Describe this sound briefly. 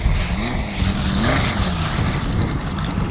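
Radio-controlled model aircraft engine.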